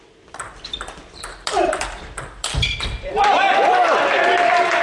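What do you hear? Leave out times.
Table tennis rallies: the celluloid-type ball clicking sharply off the players' bats and bouncing on the table in quick back-and-forth strings, several rallies in a row with short pauses between points.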